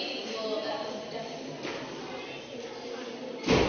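Voices talking in the background, then one sudden loud thump near the end.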